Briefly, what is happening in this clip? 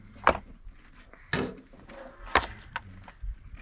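Rough fieldstones set one on another by hand as a dry-stone wall is stacked: irregular sharp clacks and knocks of stone on stone.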